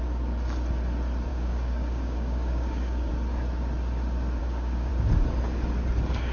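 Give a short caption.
Steady low electrical hum of room tone under quiet tabletop handling.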